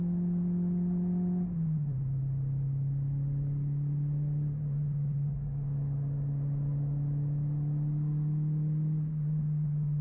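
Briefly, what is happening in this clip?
Car engine droning steadily, heard from inside the cabin while driving.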